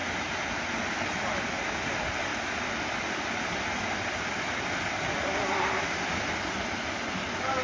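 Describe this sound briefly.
Small waterfall pouring over rock ledges into a pool: a steady rush of falling water.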